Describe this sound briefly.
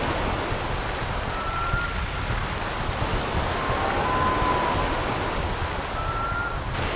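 A rapid, steady, high-pitched pulsing chirp throughout, with short whistled chirps scattered over it and a low rumbling noise underneath.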